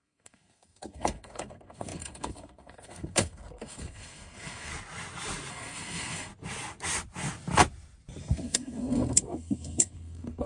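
Rattling, clicks, knocks and rustling of things being handled, the sharpest knocks about three and seven seconds in; a low steady hum joins about eight seconds in.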